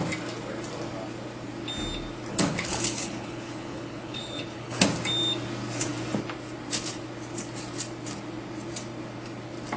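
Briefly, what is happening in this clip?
Sunstone CD630DPM2 capacitor-discharge spot welder firing through a hand-held PASP-HP copper-electrode probe at 380 Ws, spot welding corrugated aluminum sheet to a flat aluminum base sheet.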